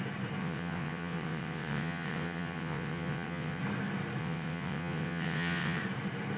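Diesel air heater running with a steady, even fan hum. A brief soft noise comes about five and a half seconds in.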